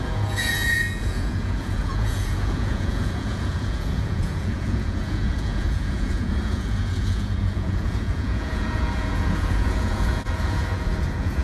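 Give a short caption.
Loaded refrigerated boxcars of a freight train rolling past at close range, a steady rumble of steel wheels on the rails.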